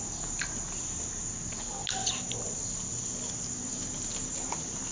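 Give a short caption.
A person eating fries: scattered sharp clicks of chewing and mouth sounds, with an occasional rustle of the paper fries wrapper, over a steady high hiss.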